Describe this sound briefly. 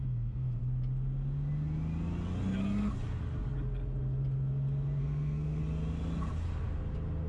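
Turbocharged BMW E30's M52 straight-six accelerating hard, heard from inside the sound-deadened cabin.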